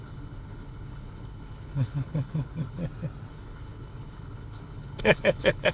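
Low, steady vehicle rumble heard from inside a car, with faint voices about one and a half seconds in and a short laugh near the end.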